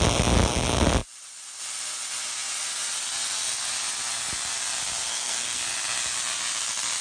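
Homemade bipolar Tesla coil firing: its brass-ball spark gap, fed by an oil-burner ignition transformer, sparks continuously. It starts as a loud, harsh crackle for about the first second, then settles into a steady high hiss.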